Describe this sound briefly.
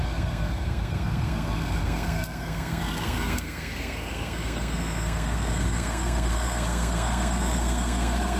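Diesel dump-truck engines running on the road.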